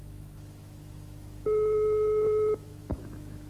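Telephone ringback tone heard over the line: one steady tone about a second long, then a sharp click about two and a half seconds in as the call is answered, over a faint steady line hum.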